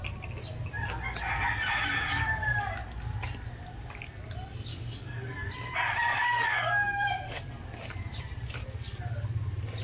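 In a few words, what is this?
rooster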